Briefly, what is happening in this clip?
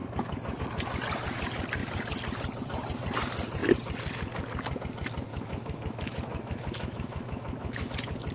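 A small engine runs steadily with a low hum and a fine, fast pulse. Over it come wet squelches and splashes of hands digging through mud and shallow water, with a few sharper splashes here and there.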